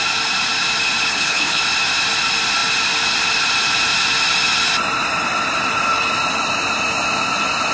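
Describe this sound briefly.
Steady high-pitched jet turbine whine over a rushing hiss, as of jet engines running on an airfield flight line. Its tone and level shift slightly a few times.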